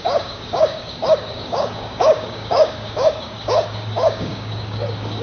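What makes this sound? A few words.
dog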